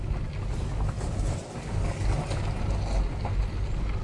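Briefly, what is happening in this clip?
Car cabin noise while driving slowly over a gravel drive: a steady low rumble of engine and tyres.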